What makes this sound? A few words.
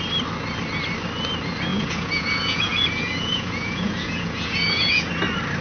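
birds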